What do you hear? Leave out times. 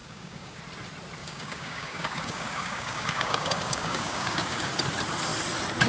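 Miniature railway train, an A4-class steam locomotive hauling passenger carriages, approaching and running past, its wheels clicking over the rail joints.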